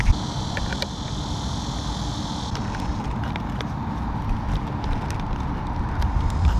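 Steady outdoor background noise with a low rumble, over which come a few light clicks and taps as a portable water pump and its silicone hose are handled and fitted onto a plastic water bottle.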